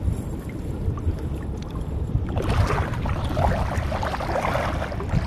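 Shallow river water sloshing and splashing around a person's legs as he wades, over the steady rush of the river; the splashing gets louder and busier about halfway through.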